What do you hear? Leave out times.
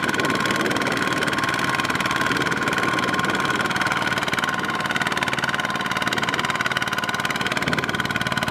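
Single-cylinder diesel engine of a two-wheel walking tractor running under load as it drags a loaded trailer through deep mud.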